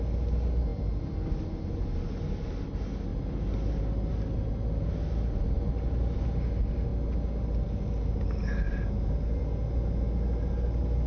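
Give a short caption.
Car driving at low speed, a steady low road-and-engine rumble heard from inside the cabin that slowly grows louder.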